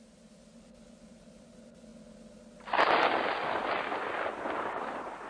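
A faint low hum, then about halfway through a campfire's crackling comes in suddenly and loud, a dense spitting crackle that carries on.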